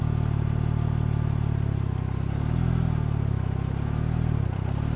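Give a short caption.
Porsche 911 GT2 RS twin-turbo flat-six, heard at the exhaust.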